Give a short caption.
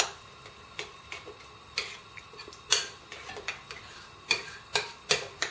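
A spoon clicking against a ceramic bowl while the fritter batter is mixed.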